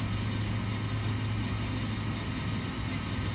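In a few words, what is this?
motor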